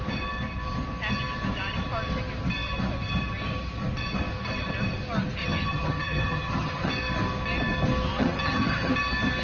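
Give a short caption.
Steam locomotive and its passenger coaches rolling slowly into the station, growing louder as they near.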